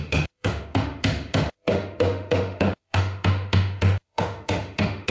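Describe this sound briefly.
Hammer driving small nails through the thin back panel into the chipboard frame of an IKEA Kullen chest of drawers.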